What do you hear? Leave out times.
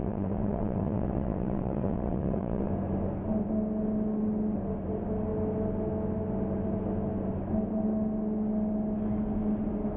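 Scania K230UB city bus cruising, heard from inside the passenger cabin: a steady drone from its diesel engine and drivetrain mixed with road noise. Several held humming tones step up or down in pitch a few times.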